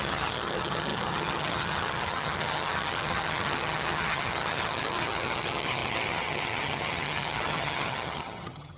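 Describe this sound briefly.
Lionel O-gauge toy train set running on FasTrack.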